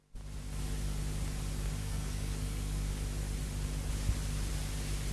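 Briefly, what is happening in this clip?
Silence.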